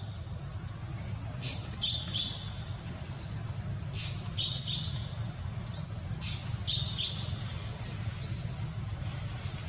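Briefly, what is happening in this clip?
A bird chirping over and over.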